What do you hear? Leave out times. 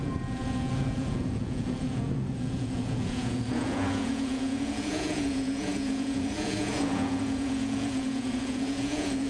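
DJI Flame Wheel F550 hexacopter's six electric motors and propellers heard from on board in flight.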